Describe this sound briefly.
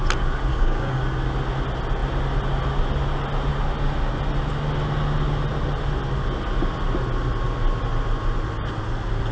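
Cabin sound of a stock 63 hp Ford Festiva with a manual gearbox towing a trailer down a steep grade: a steady engine drone that steps up and down in pitch a few times, over tyre and road noise. A few short sharp clicks sound through the cabin.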